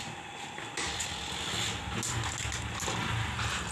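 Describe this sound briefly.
Irregular rustling and clicks from a hand stroking cats' fur close to the microphone.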